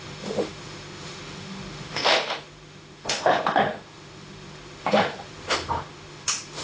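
Heavy dark bowl knocking and clattering against a tiled kitchen counter and sink as it is handled after washing and set down. A few sharp knocks come in small clusters, the loudest about two seconds in.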